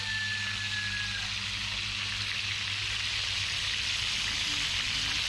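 Pigeon pieces frying in oil in a cast-iron skillet, a steady sizzle that grows a little louder as the pan is stirred. A low steady hum sits underneath and fades out about halfway.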